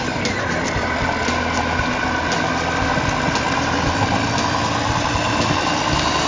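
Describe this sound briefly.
RC truck sound module playing a recorded real heavy-truck diesel engine, running steadily at low revs through the model's small speaker.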